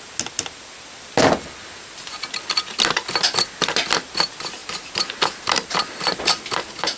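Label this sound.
hand mixer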